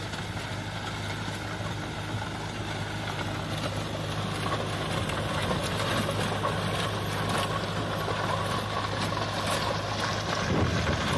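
Sonalika Worldtrac 75 Rx tractor's 3707 cc diesel engine running steadily under load, pulling a Maschio rotavator. The rotavator's blades churn and rattle through dry soil. The sound grows louder, with a heavier low rumble near the end.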